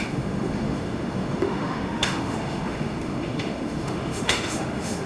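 A metal spoon clicking a few times against a ceramic plate of fried rice, light isolated taps over low room noise.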